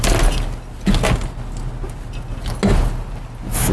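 Hands working a plant's root ball and potting soil over a plastic potting tray and metal bucket planter: a few sharp knocks, the loudest nearly three seconds in, and a short rustle near the end.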